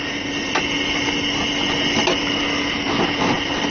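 Metal tongs knocking against lumps of charcoal and the steel grill box: two sharp clicks, the second louder, over a faint steady hum.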